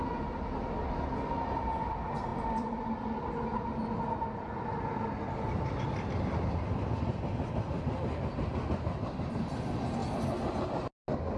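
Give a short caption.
Westbound train rolling slowly past close by: a steady, loud rumble and clatter of wheels on rail.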